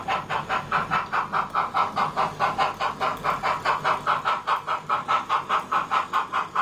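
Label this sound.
model steam locomotive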